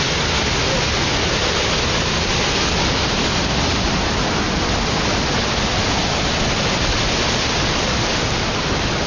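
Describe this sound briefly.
Steady rush of a waterfall and whitewater rapids, with no pauses.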